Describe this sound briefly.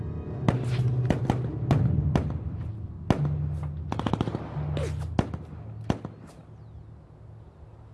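Gunfire in a street battle.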